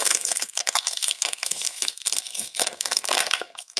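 Foil wrapper of a Panini Select trading-card pack being torn open and crinkled by hand: a dense run of crackling and tearing, with louder crackles around the middle and about three seconds in.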